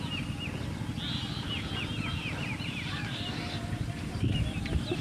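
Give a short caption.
Birds chirping in quick runs of short, falling notes, over a steady low rumble.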